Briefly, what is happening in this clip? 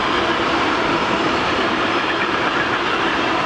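Train running past close by.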